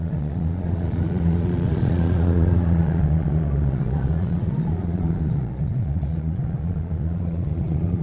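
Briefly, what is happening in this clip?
Busy bazaar street traffic: motorcycles and motor rickshaws running and passing, with people's voices in the background.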